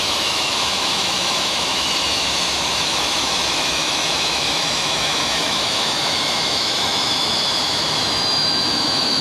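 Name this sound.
jet engine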